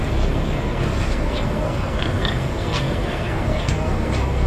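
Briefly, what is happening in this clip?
Pet parakeets giving short, scattered chirps and calls, with sharp little clicks, over a steady low background hum.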